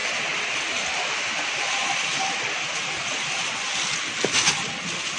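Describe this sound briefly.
A river rushing steadily, an even hiss of flowing water.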